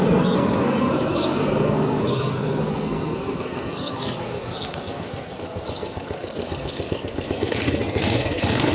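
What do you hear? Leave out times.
Suzuki Yes 125 motorcycle's single-cylinder four-stroke engine running and being revved.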